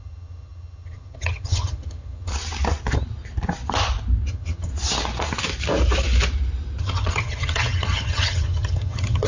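Paper cards and a glossy brochure being handled and shuffled: irregular rustling and crinkling that starts about a second in, loudest about halfway through, over a low handling rumble.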